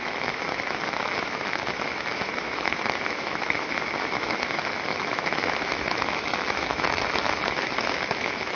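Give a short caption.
Heavy rain falling steadily, a dense, even hiss of drops that does not let up.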